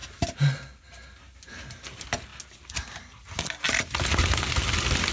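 Scuffling and scraping on rock and loose dirt in a tight cave crawlway: scattered knocks and rustles, then about four seconds in a loud, rough scrabbling close to the microphone as the dog scrambles past, kicking down dust.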